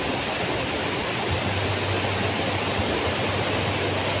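Steady, even rush of sea waves washing onto the shore, with no distinct breaks or splashes.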